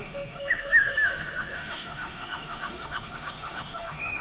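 Several wild birds calling together: overlapping chirps and trills, with one sharp falling chirp, the loudest note, about a second in.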